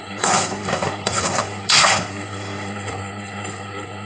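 Metal spoon scraping and stirring halved brinjals, shallots and garlic in hot oil in a metal kadai: a few strokes in the first two seconds, the loudest near two seconds in, then a light sizzle of the frying vegetables.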